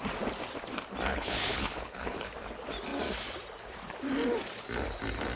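Dubbed animal roars standing in for a roaring hippopotamus: breathy swells about one and a half and three and a half seconds in and another near the end, then a run of short pitched grunts about twice a second. Birds chirp and trill behind them.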